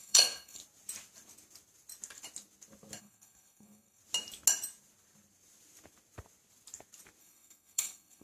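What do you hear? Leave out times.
Steel spoons clinking against glass plates, as chicken pieces are scooped and turned in a dry flour-and-crumb coating. The clinks are scattered.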